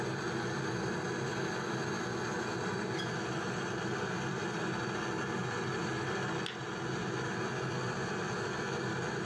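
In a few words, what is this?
gas torch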